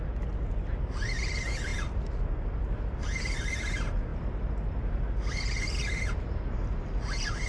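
Size-3000 spinning reel being cranked in short bursts about every two seconds while a hooked fish is played in, each burst a whir that rises and then falls in pitch. A steady low rumble runs underneath.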